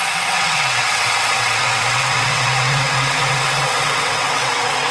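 One-cup hot water dispenser running and dispensing boiling water into a mug: a steady hiss over a low pump hum that drops in pitch over the first second or so, then holds steady.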